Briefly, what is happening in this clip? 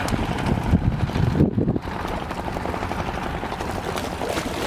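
Steady wind on the microphone over sea water washing and splashing against concrete breakwater blocks, with faint small clicks.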